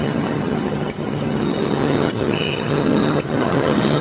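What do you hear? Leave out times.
Slotted metal spatula tapping and scraping on a flat iron griddle as a flatbread is pressed and turned, a few sharp clicks over steady street noise.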